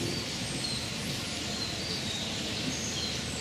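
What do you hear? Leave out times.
Outdoor ambience.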